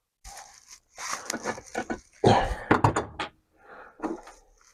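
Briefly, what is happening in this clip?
Sharp metal clicks and knocks from an adjustable pipe wrench gripping and turning a tight chainsaw bar stud, mixed with short wordless vocal sounds of effort.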